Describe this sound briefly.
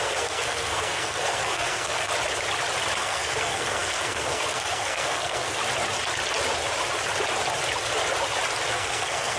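Steady sound of running water, like a flowing stream, an even rushing with no change, used as the masking sound of a subliminal audio program.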